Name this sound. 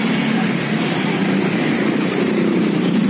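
engine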